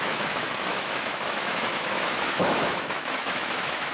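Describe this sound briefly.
A long string of Chinese firecrackers going off in a continuous, rapid crackle of bangs.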